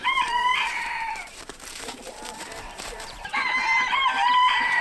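A rooster crowing twice: a long call in the first second and a half, and another in the last second and a half.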